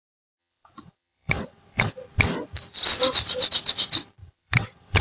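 After a silent start, a series of sharp, separate pops and clicks: three about half a second apart, then a quick run of small, high, squeaky ticks, then more single pops near the end.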